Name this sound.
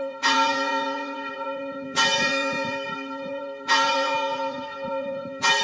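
church bell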